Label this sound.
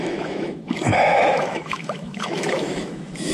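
breathing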